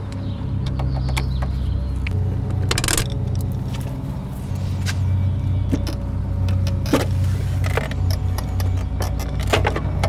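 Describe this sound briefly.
Small clicks and plastic clatter as a screwdriver undoes the screws of a trailer tail-lamp lens and the lens is lifted off.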